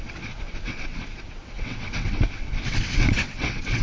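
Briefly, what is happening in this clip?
Mountain bike ridden fast over a bumpy dirt trail: tyres rumbling on the dirt and the frame rattling.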